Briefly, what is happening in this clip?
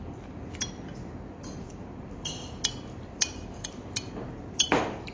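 Metal spoon clinking and scraping against a divided glass food container while scooping rice: irregular sharp clinks.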